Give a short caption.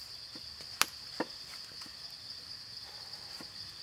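Insects make a steady, high drone throughout. Scattered over it are sharp knocks of a cleaver chopping on a wooden board.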